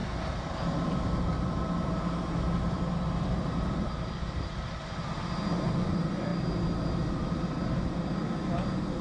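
Aircraft engines running on an airport apron: a steady low rumble with a constant high-pitched whine over it.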